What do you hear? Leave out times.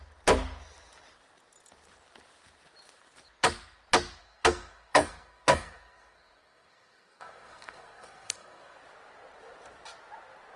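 Claw hammer nailing at the corner joint of a rough-sawn timber frame.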